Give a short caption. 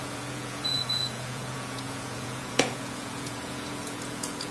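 Induction cooktop humming steadily under the faint sizzle of ivy gourd deep-frying in oil.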